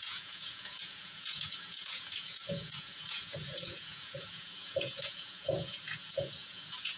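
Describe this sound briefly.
Tempe cubes and small anchovies frying in oil in a wok: a steady sizzle with crackles, while a wooden spatula stirs and scrapes them with frequent irregular knocks against the pan.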